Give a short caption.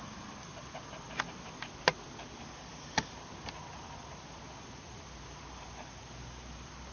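A steady, high-pitched chorus of insects chirring on a summer night.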